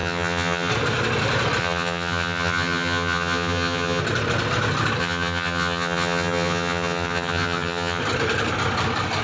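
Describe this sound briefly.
Yamaha 25 hp Enduro two-stroke outboard motor running steadily at idle, with its propeller churning a test barrel of water.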